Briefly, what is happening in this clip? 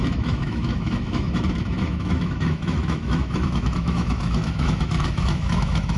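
Dirt-track race car engine running at low throttle as the car drives slowly up, growing louder as it nears; it is never revved hard.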